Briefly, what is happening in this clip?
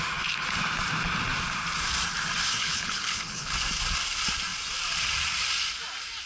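Skis hissing and scraping over packed snow at speed during a downhill run, with wind rushing over the microphone.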